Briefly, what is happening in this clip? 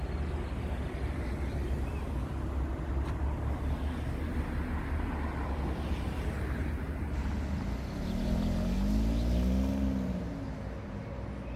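City road traffic.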